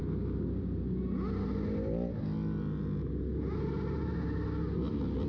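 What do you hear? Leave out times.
Dense crowd of motorbikes running together in heavy street traffic, engines revving.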